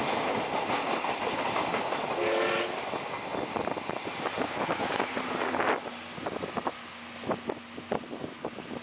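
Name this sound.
steam train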